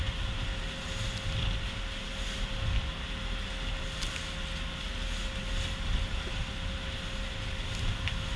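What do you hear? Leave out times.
Outrigger boat's engine running steadily underway, a constant low drone with a steady hum, and wind buffeting the microphone.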